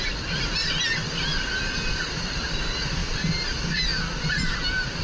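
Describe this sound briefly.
Gulls calling over and over, short sharp cries scattered through the whole stretch.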